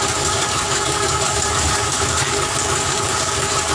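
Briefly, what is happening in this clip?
Teletype Model 26 typewheel page printer running and printing Baudot text: a steady motor hum under the fast, continuous mechanical clatter of the printing mechanism.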